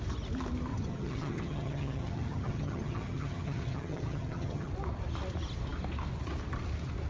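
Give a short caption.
Racehorses walking on the paddock path, with scattered light hoof clicks, under indistinct murmuring voices and a steady low background rumble.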